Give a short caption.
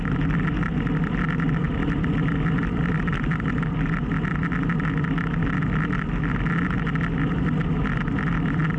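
Steady rush of wind and road noise on a bicycle-mounted action camera's microphone while riding, even and unchanging throughout.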